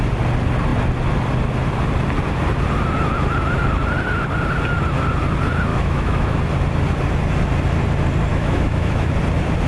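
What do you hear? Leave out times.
Steady engine hum with road and wind noise from a vehicle moving at racing speed alongside a time-trial cyclist.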